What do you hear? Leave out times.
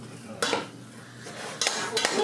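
Metal spatula scraping and clinking against a stainless steel pot as raw ground meat is broken up in it.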